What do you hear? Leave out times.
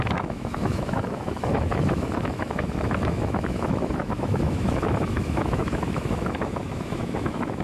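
Heavy wind buffeting the microphone while riding at speed, over a rushing mix of road and engine noise.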